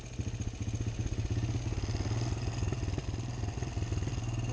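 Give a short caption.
Honda Recon ATV's single-cylinder four-stroke engine running steadily as it rides.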